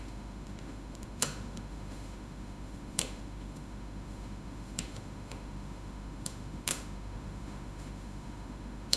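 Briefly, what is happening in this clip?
Scattered sharp clicks and taps, about a dozen, from an opened smartphone and a small hand tool being handled and set against a wooden tabletop, over a faint steady low hum.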